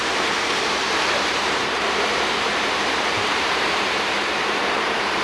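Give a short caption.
Steady loud rushing noise of a concrete pump truck running while its boom pours concrete into the wall forms.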